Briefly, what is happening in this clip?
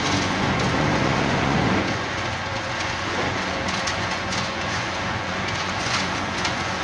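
Diesel engine of a trailer-mounted concrete mixer pump running steadily, with repeated knocking and clatter from the machine.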